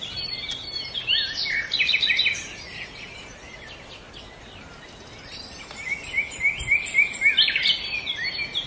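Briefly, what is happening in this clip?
Small songbirds chirping and singing in repeated bouts of quick, high notes over a faint steady background hiss.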